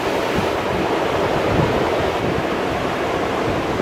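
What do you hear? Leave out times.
Sea surf breaking and washing among rocks.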